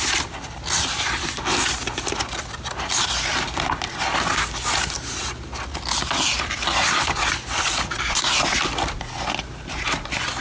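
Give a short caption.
Pages of a glossy photo booklet being turned and handled by hand.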